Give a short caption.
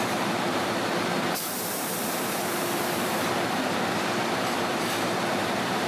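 MTR M-Train electric multiple unit pulling away from an underground platform.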